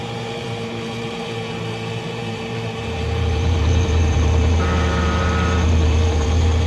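Motorboat engine running steadily, its low drone growing louder and deeper about three seconds in.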